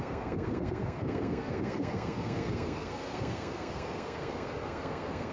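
Wind buffeting the microphone in gusts of low rumble, heaviest in the first half, over a steady outdoor hiss; the sound cuts off suddenly at the end.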